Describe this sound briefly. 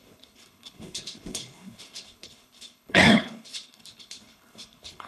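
A bulldog snorting and huffing in short breathy bursts as it noses and paws at balloons.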